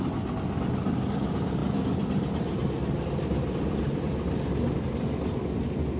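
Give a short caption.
Diesel locomotive engine working hard as its throttle is notched up to pull a passenger train away.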